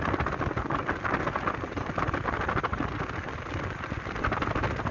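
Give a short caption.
Steady road and wind noise of a car driving along a paved road, heard from inside the car.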